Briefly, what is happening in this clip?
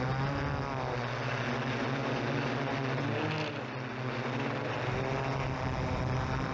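Yuneec Typhoon G quadcopter's electric motors and propellers running in flight, a steady multi-tone whine close to the microphone.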